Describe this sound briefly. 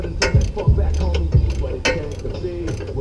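Ratchet wrench being worked on the exhaust sleeve clamp bolts under a car.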